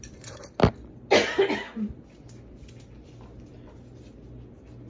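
A sharp knock just under a second in, then one short cough from a person about one and a half seconds in, followed by quiet room tone with a faint low hum.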